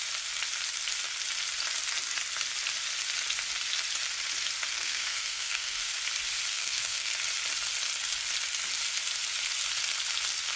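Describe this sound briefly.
Onions and ground spices frying in oil in a steel wok, a steady high sizzle.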